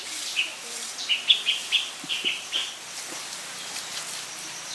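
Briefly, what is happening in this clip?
A bird calling.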